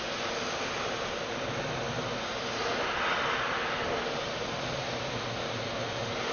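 Wall-mounted hands-free electric hand dryer blowing a steady rush of air over the hands.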